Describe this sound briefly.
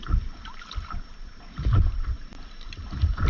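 Choppy sea water slapping and lapping against a stand-up paddleboard in irregular low thumps, with wind on the microphone.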